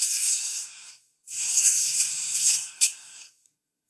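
BellaHoot electric nail art drill running with its emery shaping bit against an acrylic nail tip, giving a steady motor whir with a high grinding hiss. It cuts out about a second in, starts again half a second later and stops about three and a half seconds in.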